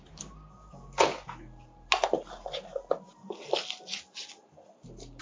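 Protective plastic wrapping being peeled and torn off the Apple Vision Pro battery pack and its cable: irregular crinkling and rustling, with a few sharper rips.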